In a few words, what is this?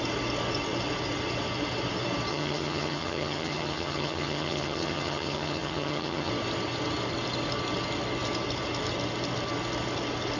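metal lathe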